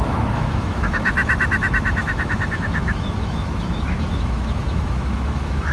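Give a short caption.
Australian wood ducks calling.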